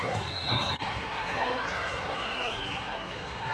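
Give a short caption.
Volleyball rally on a hardwood gym court: the ball struck by hand several times, sneakers squeaking in short high bursts, and players and spectators calling and shouting in the echoing hall.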